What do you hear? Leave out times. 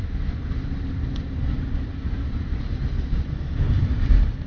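Car engine and tyre noise heard from inside the cabin, a steady low rumble as the car drives slowly over a wet road strewn with hail and slush.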